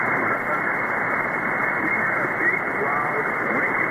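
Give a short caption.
Shortwave receiver audio from the 160-metre amateur band in lower sideband: steady static hiss cut off above the voice range, with weak voices of ham operators faintly heard under the noise.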